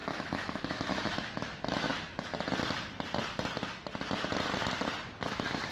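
Low-noise display fireworks firing in the finale: a dense, continuous rapid crackle of many small pops overlapping, with no gap.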